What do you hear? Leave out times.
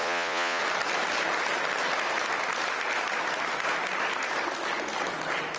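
Audience applauding.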